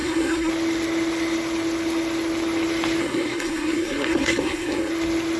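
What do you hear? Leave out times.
Beef and onions sizzling in a nonstick frying pan as they are stir-fried, over a steady hum from the electric cooktop.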